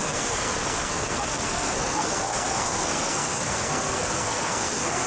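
Villa d'Este's Fountain of Neptune: tall water jets and stepped cascades pouring into a large pool, a steady rushing hiss of falling water.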